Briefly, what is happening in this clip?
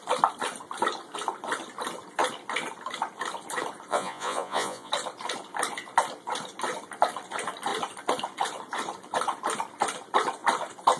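Dog lapping water from a metal bowl.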